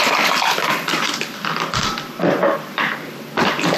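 Boiling water pouring into a foil freeze-dried meal pouch trails off. Then the pouch crinkles and rustles as it is handled, with a few sharp knocks, the loudest about two and a half seconds in, as the glass measuring cup is set down.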